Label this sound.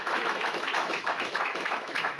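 applause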